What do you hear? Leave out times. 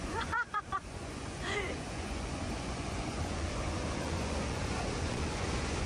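Steady rush of a waterfall's falling water, growing gradually louder.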